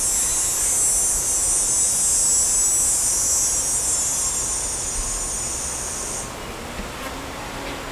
Soundscapes > Nature
Cicadas W breeze
Field recording of cicadas with the wind rustling branches
Recording, Natural, Summer, Nature, Day, Bug, Cicada